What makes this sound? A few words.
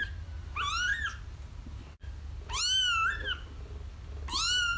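kitten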